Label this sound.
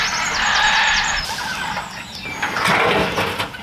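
birds, metal sheet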